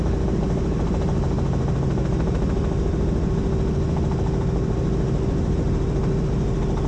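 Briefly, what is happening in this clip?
Helicopter's rotor and turbine engine running, a loud steady drone with a constant hum.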